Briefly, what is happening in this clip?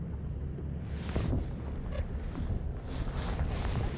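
Boat engine idling with a steady low hum, wind buffeting the microphone, a couple of sharp knocks and indistinct voices.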